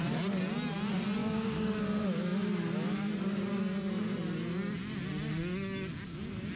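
A pack of youth dirt bikes accelerating hard off the start line, several engines revving at once as the bikes pass close by one after another.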